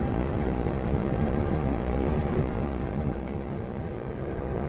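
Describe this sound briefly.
Train running at about 113 km/h: a steady rumble of wheels on the track with a low hum.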